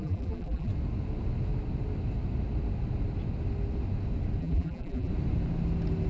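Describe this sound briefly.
Airliner cabin noise during taxi: a steady low rumble from the jet engines at taxi power and the aircraft rolling along the taxiway, with a faint hum.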